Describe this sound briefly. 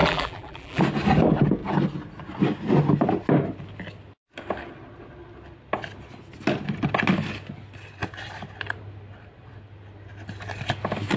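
Handling noise from unboxing a watch: a cardboard box being opened and a paper instruction leaflet unfolded, with rustling, scraping and small taps in irregular bursts and short quiet gaps between them.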